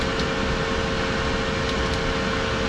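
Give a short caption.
Small wire-caged electric fan in a van's cabin running: a steady hum with one clear high note over a constant whooshing hiss.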